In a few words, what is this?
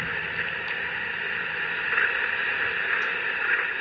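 wind noise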